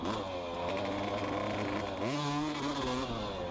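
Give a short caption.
2018 Husqvarna TC250's 250 cc single-cylinder two-stroke engine being ridden hard. The revs climb and fall back again and again as the throttle is opened and rolled off through the gears.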